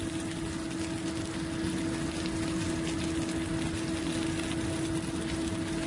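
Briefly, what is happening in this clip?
Beef and bell-pepper kebabs sizzling steadily on a ridged grill, over a constant low mechanical hum.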